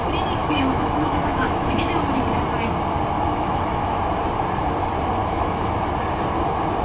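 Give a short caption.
Electric train accelerating.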